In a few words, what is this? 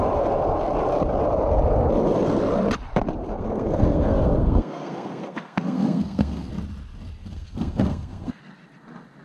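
skateboard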